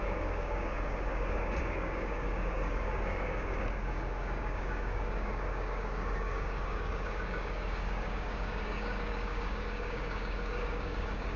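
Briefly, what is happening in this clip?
Boat engine running steadily, a constant low hum that holds the same speed throughout.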